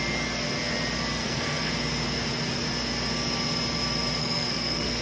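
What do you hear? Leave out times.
Maple-sap reverse osmosis machine running with its high-pressure pump on: a loud, steady whir with a constant high whine and a low hum, pushing sap through the membranes on its first pass.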